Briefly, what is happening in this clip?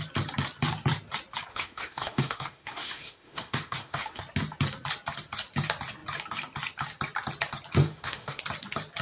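Eggs being beaten by hand with a spoon in a plastic bowl.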